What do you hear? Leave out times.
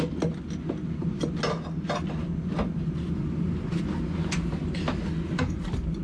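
Repeated clanks and knocks of an aluminium racing seat and its mounting bracket being shifted and fitted inside a stripped race car's metal cabin, over a steady low hum.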